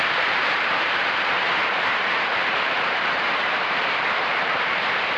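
Studio audience applauding, a steady, dense clapping that starts the moment the panelist's name is spoken.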